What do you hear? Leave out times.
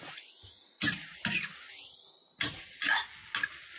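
A spoon stirring in a cooking pot: about a dozen short scrapes and knocks against the pot at uneven intervals.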